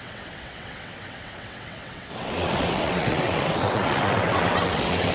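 Rushing river rapids and waterfall, a steady hiss of white water, faint at first and then suddenly much louder and fuller about two seconds in, heard right beside the falls.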